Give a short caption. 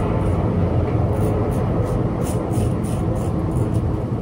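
Straight razor scraping lather and stubble off the upper lip and chin in many short, faint strokes against the grain.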